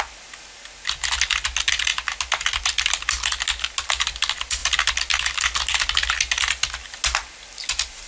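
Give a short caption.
Typing on a computer keyboard.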